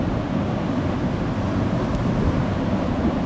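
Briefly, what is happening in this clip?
Ocean surf breaking and washing over shoreline rocks, a steady rush of waves, with wind buffeting the microphone.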